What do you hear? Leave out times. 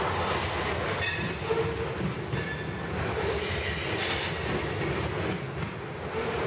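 Freight train of covered hopper cars rolling past close by: a steady rumble of steel wheels on rail, with clicks as the wheels cross rail joints and brief, high wheel squeals now and then.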